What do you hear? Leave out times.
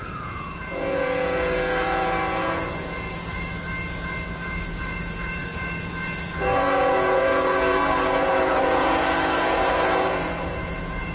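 BNSF diesel freight locomotive's multi-chime air horn sounding a series of blasts for a grade crossing as the train approaches, with the engines' low steady rumble beneath.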